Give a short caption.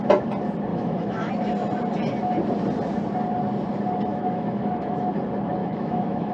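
Inside a Class 185 diesel multiple unit running at speed: a steady rumble from the underfloor diesel engine and running gear, with a held whine and scattered clicks from the track.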